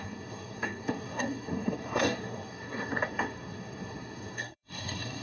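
A few light clicks and knocks, with one sharper clink about one and a half seconds in: a glass baking dish being lifted off a microwave oven's glass turntable.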